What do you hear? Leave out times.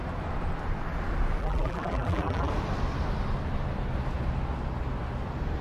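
Road vehicle in motion, heard from inside the cab: steady engine hum and tyre and road noise on asphalt.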